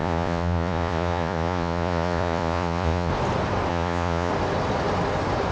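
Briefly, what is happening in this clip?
Steady rumble of road traffic on a nearby highway.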